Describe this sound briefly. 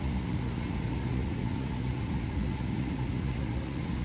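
Steady deep rumble inside an airliner cabin as the jet taxis toward the runway, with an unchanging low engine hum underneath.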